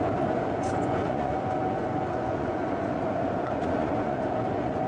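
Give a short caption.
Steady cabin noise of a Boeing 787-9 airliner in flight, with a faint steady hum.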